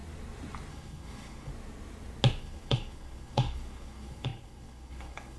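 Stylus tapping on a tablet's glass screen: about four sharp, faint taps in the middle, half a second to a second apart, with a few softer ticks around them.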